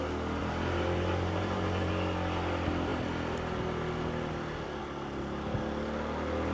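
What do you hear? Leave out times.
Motor scooter engine pulling steadily under load up a steep hill.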